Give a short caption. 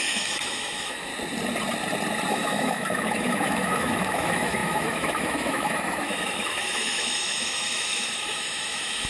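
Scuba diver breathing through a regulator underwater.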